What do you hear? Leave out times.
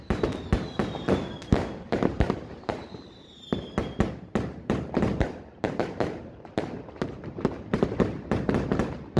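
Weco 'Time Machine' firework firing shot after shot: a rapid, dense run of sharp bangs and crackles.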